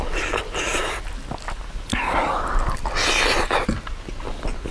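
Close-miked eating sounds: wet clicks and smacks of chewing and of fingers mixing rice and pork, with two longer breathy hisses in the middle.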